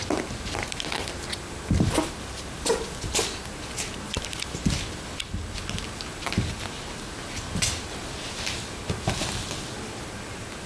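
A cat pawing at and rolling a small catnip tub with a plastic lid across carpet: scattered irregular knocks, scrapes and clicks, with one sharp click about five and a half seconds in.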